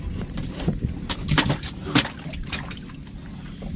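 Choppy water slapping against the hull of a small wooden boat: several short sharp slaps, the strongest about two seconds in, over a low steady noise.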